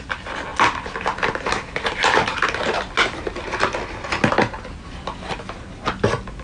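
Product packaging being opened and handled: crinkling and rustling with irregular sharp clicks, the sharpest about half a second in and about two and a half seconds in, dying down near the end.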